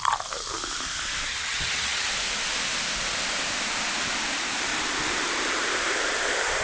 Remplissage d'un verre de cidre "la bolée de Paimpol", dégustation sur l'île d'Ouessant.
Les commentaires sont aussi les bienvenus :-)
Breton cider on the Ouessant Island in France.
Want to support this sound project?
Many many thanks
boisson, bretagne, breton, cider, cidre, drink, field-recording